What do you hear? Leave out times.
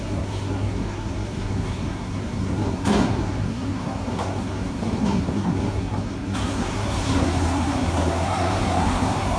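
A steady low hum from a running motor.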